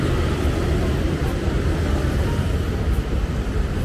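Steady city street noise, mostly a low rumble of passing road traffic.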